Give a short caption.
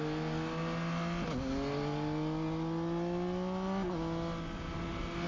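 Yamaha Tracer 9 GT's 890 cc inline three-cylinder engine through a Leovince LV Race exhaust, heard from onboard while riding.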